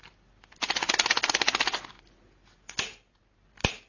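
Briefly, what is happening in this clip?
Kinder Joy eggs being handled and opened: the crinkling and tearing of their foil wrappers and sharp clicks and snaps of the plastic egg shells.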